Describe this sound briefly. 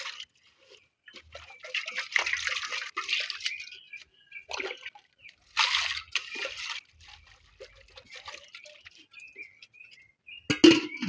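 Water splashing and sloshing in a metal bowl as hands scoop and work in it, in three or four short bursts.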